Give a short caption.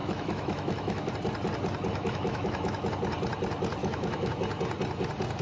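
Flat-bed die-cutting machine with a punching unit running.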